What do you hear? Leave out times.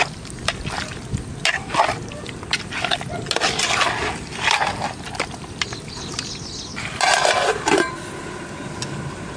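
Raw mutton pieces being stirred and turned with a plastic spatula in an aluminium pot, in a string of irregular short scraping strokes.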